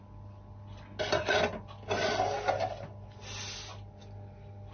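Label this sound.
spoon and pot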